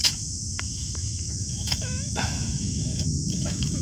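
Steady high-pitched chirring of insects, with a few short sharp clicks from a child's plastic sand toys.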